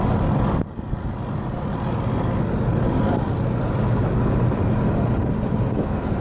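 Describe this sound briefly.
Heavy ship machinery rumble.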